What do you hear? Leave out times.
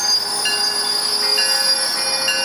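Commuter rail train's steel wheels squealing on the rails: several steady high-pitched tones, with lower squeals coming and going irregularly.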